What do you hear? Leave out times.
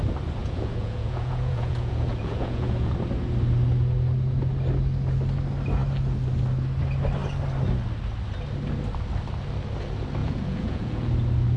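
2019 Chevy Colorado ZR2 pickup crawling up a rocky dirt trail: the engine drones at low speed, its pitch rising and falling with the throttle, while the truck knocks and rattles over rocks. Wind rumbles on the outside-mounted microphone.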